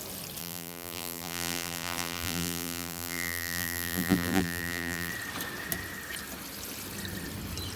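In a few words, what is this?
pouring water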